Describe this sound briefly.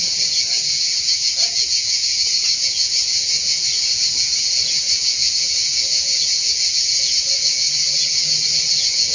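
Dense chorus of crickets, a steady high-pitched trilling.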